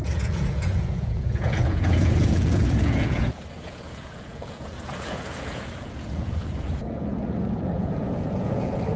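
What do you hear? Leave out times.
Ferry under way: a steady engine rumble with water rushing past the hull and wind on the microphone.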